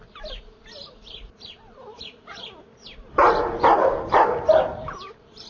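Dog barking: faint short yips through the first half, then about four louder barks about halfway through.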